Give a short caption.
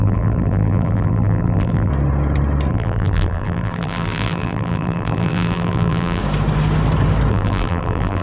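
Vehicle engine pulling away and accelerating.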